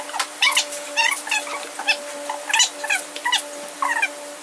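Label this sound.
animal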